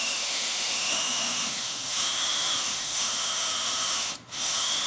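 Cordless drill driving a hole saw through a wooden podium top, run slowly. The motor whine dips and rises in pitch several times as the speed changes, stops briefly about four seconds in, then starts again.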